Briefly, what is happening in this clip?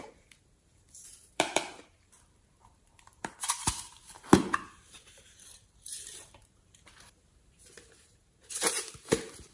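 Sequins and glitter shaken out of small plastic containers onto slime: irregular bursts of rattling and pattering with sharp plastic clicks and taps, separated by short pauses.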